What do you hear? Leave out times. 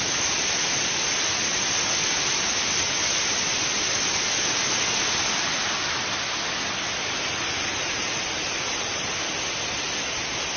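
Water pouring over a small stepped weir into a stone channel.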